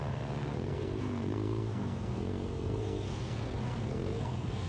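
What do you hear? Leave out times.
Several off-road motorcycle engines running together, their pitch rising and falling as they are revved, over a steady low drone.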